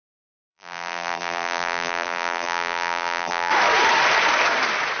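A crowd applauding: clapping fades in about a second in, swells to full strength, then fades away near the end.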